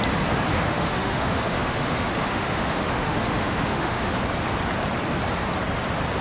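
Wind blowing across the microphone with small waves lapping on a pebble shore: a steady rushing noise.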